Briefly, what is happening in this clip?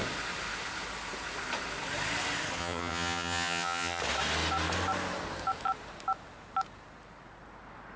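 A car engine runs steadily on a street.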